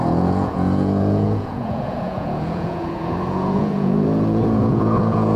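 Drift car's engine revving hard, its pitch dropping briefly about one and a half seconds in and then climbing steadily and getting louder toward the end as the car accelerates.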